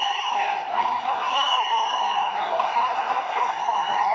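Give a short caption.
Football stadium crowd shouting and cheering, with many voices overlapping.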